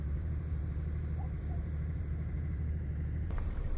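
A vehicle engine idling, a steady low hum. About three and a half seconds in, the sound changes abruptly to a different, noisier background.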